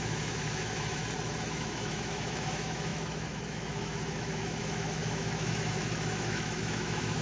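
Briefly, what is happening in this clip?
Pressure washer's engine running steadily under load, with the continuous hiss of high-pressure water spinning out of a rotary flat surface cleaner onto wet stone paving.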